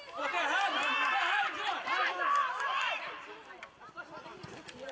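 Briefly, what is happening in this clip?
Voices shouting and calling out across an outdoor football pitch, with overlapping chatter, coming in bursts with short pauses between them.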